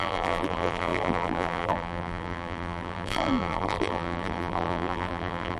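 Two bowfishing shots into shallow creek water, about three seconds apart. Each is a sudden snap of the released bow and arrow followed by splashing as the struck carp thrashes, over a steady wash of moving water.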